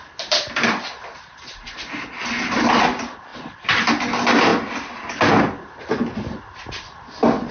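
Hose and plastic tube of a switched-off Bosch canister vacuum cleaner being handled and stood upright: scattered light knocks and rustles, with two sharp knocks about five and a half and seven and a half seconds in.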